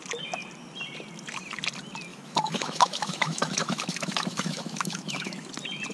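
A black glass bottle swished and dunked in shallow river water: from about two and a half seconds in, dense splashing and sloshing. Short bird chirps sound over it at the start and again near the end.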